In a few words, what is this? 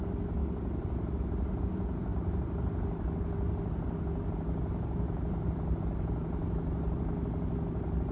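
vehicle engine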